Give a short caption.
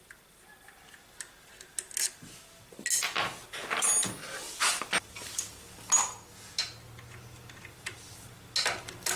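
Metal hand tools and bolts clinking and knocking against a scooter's engine casing in sharp, irregular clanks.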